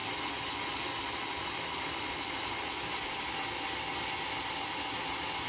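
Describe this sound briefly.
Band sawmill running without load, a steady even whir with a few steady tones and no cutting.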